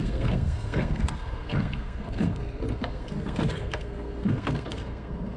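Small waves lapping and slapping against a kayak's hull in irregular knocks about once a second, over a steady low wind rumble on the microphone.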